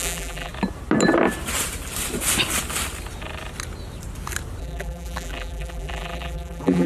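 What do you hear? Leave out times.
Intermittent knocks, clinks and scrapes of a wooden spoon in a stainless steel bowl of food.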